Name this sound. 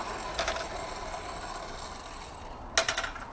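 mini bike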